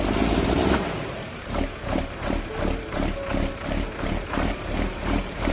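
Tractor engine running: loud at first, then settling into a slow, even pulse of about two to three beats a second.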